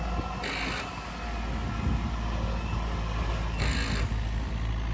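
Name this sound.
excavator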